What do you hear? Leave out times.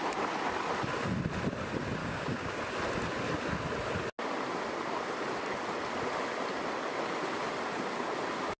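Rushing water of a rocky stream with small cascades, a steady even rush.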